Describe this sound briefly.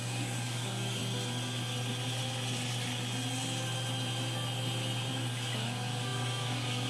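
Table saw running steadily with a constant motor hum as a softwood board is pushed through the blade.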